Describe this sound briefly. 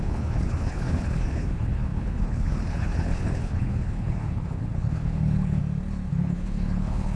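Triumph Speed 400's 398 cc single-cylinder engine running steadily as the motorcycle is ridden, with wind rushing past.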